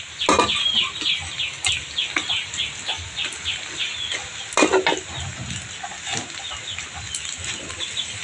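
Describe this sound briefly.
Metal spatula scraping and clanking against a stainless steel wok as rice vermicelli and shrimp are stir-fried. The sharp knocks come irregularly, in clusters, over a steady hiss.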